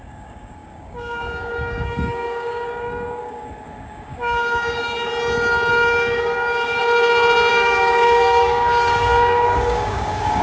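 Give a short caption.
WAP-7 electric locomotive's horn, sounded as the express approaches at speed.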